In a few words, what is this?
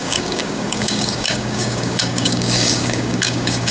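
camera parts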